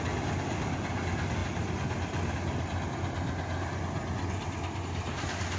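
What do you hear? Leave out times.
Gurdial combine harvester harvesting soybean: its diesel engine and threshing machinery run steadily with a strong low hum. The sound slowly grows fainter as the machine moves away.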